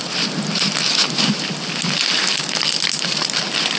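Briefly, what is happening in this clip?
Small wood campfire that has burned low, crackling with irregular sharp snaps and pops.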